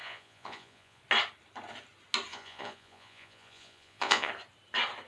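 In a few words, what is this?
stirring pan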